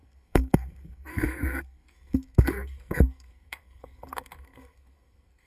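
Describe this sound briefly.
Paintball markers firing: sharp pops, some single and some in rapid strings.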